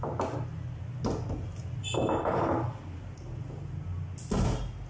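Centrifuge's metal motor-mount plate being lowered and settled onto its sheet-metal case: light knocks and a brief metallic clink about two seconds in, then a louder clunk about four and a half seconds in.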